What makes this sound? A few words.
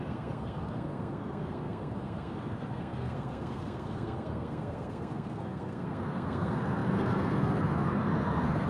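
traffic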